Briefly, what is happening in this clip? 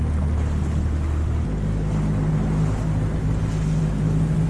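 Yamaha 40 hp outboard motor running under way on an inflatable boat, with the rush of its wake and wind buffeting the microphone. The engine note shifts in pitch a few times.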